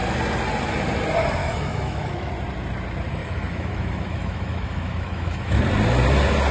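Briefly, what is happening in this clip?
Diesel engine of a 1999 Claas 516 telehandler running.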